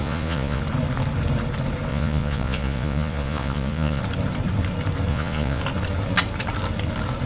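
A few sharp clicks of plastic toy food pieces and skewers being handled and set down on a plastic toy grill and tray, the clearest about six and a half seconds in, over a steady low rumble.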